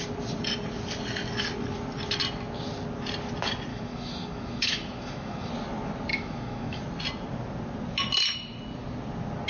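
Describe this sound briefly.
Flat toy pieces being laid and shifted on a tiled floor: scattered light clacks and scrapes.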